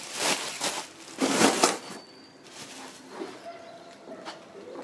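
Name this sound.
bubble wrap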